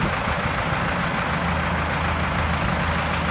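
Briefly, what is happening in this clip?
Engine running steadily, driving the hydraulics of a McConnel Power Arm backhoe while its boom and bucket are worked.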